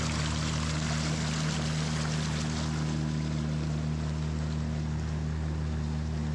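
Boat engine running at a steady speed as the boat moves, a constant low hum, with water hissing and splashing along the hull that eases about three seconds in.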